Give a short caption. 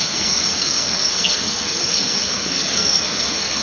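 Rainforest ambience: a steady high insect drone.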